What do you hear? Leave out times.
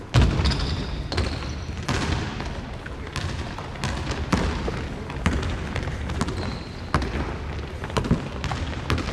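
Basketball bouncing on a hardwood gym floor during play, a string of sharp thuds mixed with players' running footsteps.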